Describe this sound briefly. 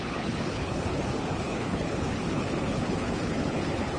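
Steady rush of the fast, rocky Parvati River running over rapids, an even roar with no breaks.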